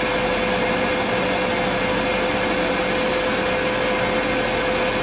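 Ninja Foodi's internal fan running steadily in its cool-down cycle after baking: an even whir with a steady hum.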